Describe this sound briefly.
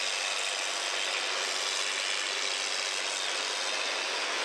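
John Deere farm tractor's diesel engine working under load as it pulls a weight-transfer sled at a steady pace, a constant noisy din with no rise or break.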